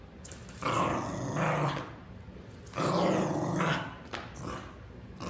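Corgi growling in play over a plush toy, in bursts of about a second and a half with short pauses between, picked up by a camera's built-in microphone.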